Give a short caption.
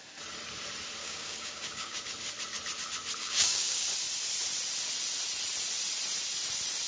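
Premier pressure cooker reaching pressure.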